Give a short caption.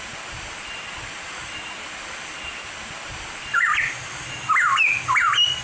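Hooded pitohui singing.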